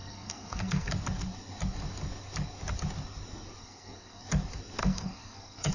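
Computer keyboard being typed on in irregular runs of keystrokes, with a short lull about three and a half seconds in.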